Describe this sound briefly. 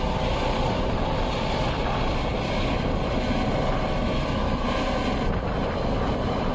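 Turbine helicopter with a fenestron tail rotor running steadily as it lifts off and climbs away overhead, with wind buffeting the microphone.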